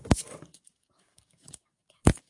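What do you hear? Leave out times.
Close handling noise: soft rustling and crinkling.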